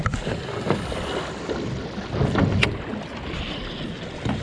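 Wind buffeting the microphone and water slapping against a small boat's hull, with a few light knocks.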